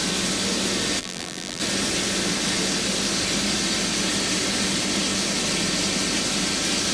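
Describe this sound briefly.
Swiss-type CNC lathe running, its spindle turning a bar against the tooling under a spray of cutting oil: a steady mechanical whir with an even hiss.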